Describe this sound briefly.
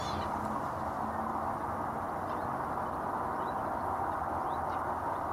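A few short, wavering bird calls over a steady outdoor hiss.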